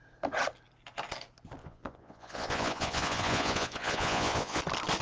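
Plastic wrapping being crinkled: a few scattered crackles, then a dense run of crackling lasting about three seconds.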